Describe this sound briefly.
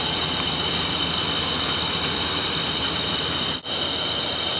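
Steady low hum of a vehicle engine idling, under a constant high-pitched chorus of night insects.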